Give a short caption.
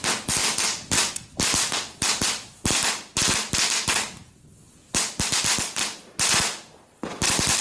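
GBV-Weco Knetterlint, a 70 cm crackling-ribbon firework, burning along its length and crackling.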